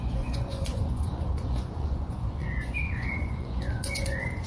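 Small birds chirping: a few short, high chirps near the start and a cluster of them in the second half, over a low background rumble.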